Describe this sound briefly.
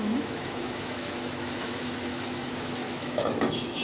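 Chicken simmering in a thin sauce in a wok over a gas flame: a steady bubbling hiss.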